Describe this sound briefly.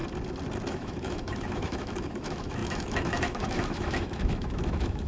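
Battery-powered mobility scooter travelling along a cracked asphalt road: its drive motor and tyres running steadily, with wind noise on the microphone.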